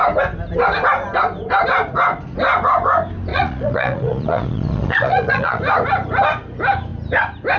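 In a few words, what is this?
dog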